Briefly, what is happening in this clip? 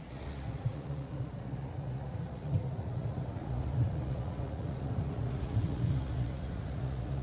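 Street traffic with an electric tram rolling past.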